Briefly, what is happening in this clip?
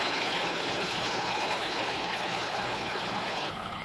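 TYM farm tractor's diesel engine running steadily while it pulls a land plane over a fresh gravel road.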